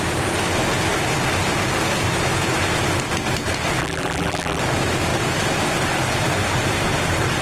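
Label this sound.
rain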